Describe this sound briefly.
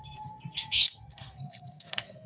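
Caged aviary birds: repeated short bursts of wing flapping and bird calls, with the rustle of dry nest straw as the nests are handled.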